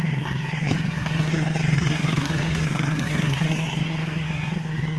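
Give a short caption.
An engine idling steadily nearby, a low, even hum that holds its pitch throughout.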